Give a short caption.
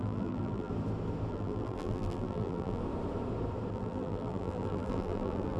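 Mercedes-Benz Citaro C2 G articulated bus engine running, its note shifting up and down as the bus pulls and slows, with a steady thin whine and a few short knocks.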